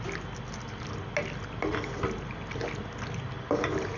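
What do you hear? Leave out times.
Boiled penne pasta tipped into thick tomato sauce in a pan and stirred with a wooden spatula: wet squelching and stirring with scattered knocks of the spatula and bowl against the pan.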